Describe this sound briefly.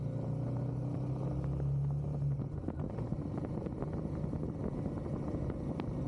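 Royal Enfield Himalayan 450's single-cylinder engine running steadily on the road, its pitch rising and falling a little with the throttle.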